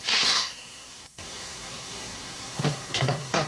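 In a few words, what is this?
drawer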